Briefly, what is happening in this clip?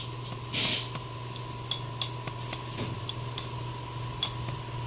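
Light metallic clicks and small ringing taps of a tool against an aluminium front differential housing as its seals are fitted, over a steady low hum. There are short bursts of hiss.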